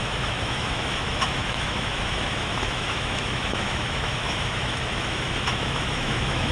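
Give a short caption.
Steady rain hissing on the jungle canopy, with scattered drops ticking on the camera. A low vehicle rumble rises now and then.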